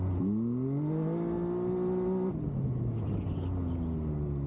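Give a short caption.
Can-Am Maverick X3's turbocharged three-cylinder engine driven hard through a cone course, its pitch climbing and dropping again and again as the throttle goes on and off through the turns.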